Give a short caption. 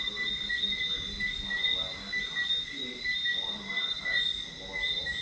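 Crickets chirping in a steady, continuous high trill.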